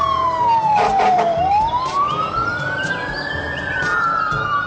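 Fire engine siren wailing slowly: its pitch falls for about two seconds, rises again for about two, and starts falling once more near the end.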